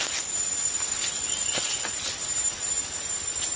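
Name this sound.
insects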